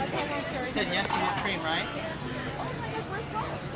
neoscenes: Farmers Market crepe stand